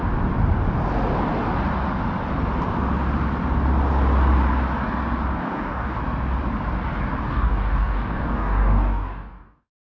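Steady road-vehicle noise with a deep rumble and hiss. About nine and a half seconds in it fades out to silence and fades back up.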